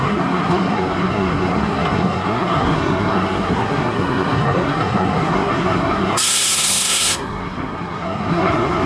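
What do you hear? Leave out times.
Diesel-electric locomotive idling steadily, with a low engine note throughout.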